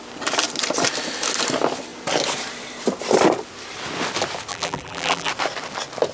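Someone rummaging for a small part: scattered light clicks, knocks and rustles of small objects being moved about, with one louder knock about three and a half seconds in.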